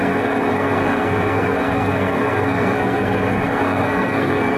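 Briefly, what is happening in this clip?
Desktop PC's fans, including the be quiet! Pure Rock tower cooler's 120 mm fan, running steadily while the Ryzen CPU is under full rendering load: an even whir with a few steady hum tones.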